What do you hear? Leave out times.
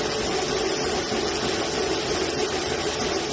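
Motorized Dog Trotter dog treadmill running at speed, its motor and belt making a loud, steady mechanical drone under a galloping dog.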